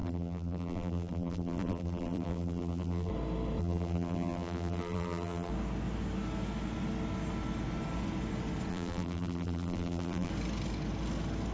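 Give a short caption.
ASV RT-40 compact track loader's diesel engine running steadily, heard from inside the operator's cab as the machine drives and works its loader arms.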